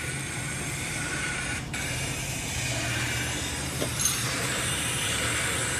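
Small-block Chevy V8 running steadily on an engine stand, with a steady hiss over the engine note. It has no cooling system connected.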